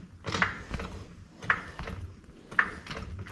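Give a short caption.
Hydraulic floor jack being pumped by its long handle to lift a car.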